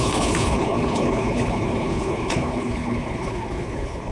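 Vertical panel saw finishing a cut through a wooden panel: the cutting hiss stops just under half a second in, then the saw's hum slowly fades. A few light clicks come as the panel is handled.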